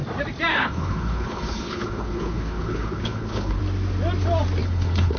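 Boat engine put in gear and driven for a hard left turn: a steady low engine hum starts about half a second in and stops shortly before the end. Brief shouts are heard over it.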